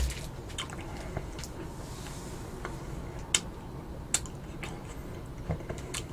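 Metal spoon clinking against a glass bowl while scooping ice cream: scattered sharp clinks, the loudest two a little past the middle.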